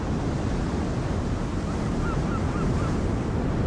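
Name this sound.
waves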